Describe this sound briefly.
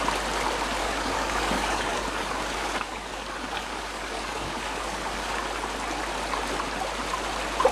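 Water splashing from a bamboo pipe and running over the rocks of a shallow stream: a steady rush of water.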